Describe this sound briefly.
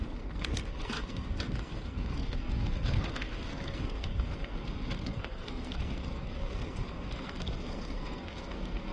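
Wind rumbling on the microphone while riding a bicycle, with a few scattered clicks and rattles.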